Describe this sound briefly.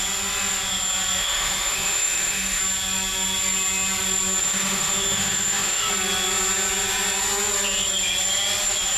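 Micro quadcopter's brushless motors and carbon fiber propellers buzzing in flight.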